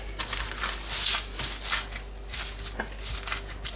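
Hands stretching and pressing pizza dough into a round on a paper sheet on a counter: intermittent soft rustling and crinkling of the paper, with a light tap about three seconds in.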